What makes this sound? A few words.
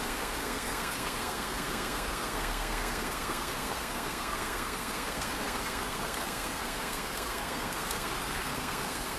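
rain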